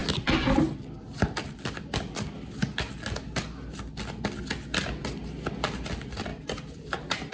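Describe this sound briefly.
A deck of tarot cards being shuffled by hand: a rapid, irregular run of soft clicks and slaps as the cards strike and slide over each other.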